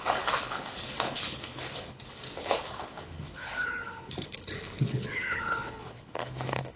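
A domestic cat meowing behind a closed front door, two meows in the second half, each falling in pitch. Before them comes a run of sharp clicks and rattles.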